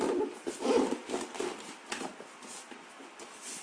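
Packaging being handled in an open cardboard box: irregular rustling and light knocks as foam inserts and a plastic sheet are lifted out, louder about a second in.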